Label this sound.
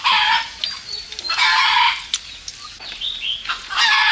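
chicken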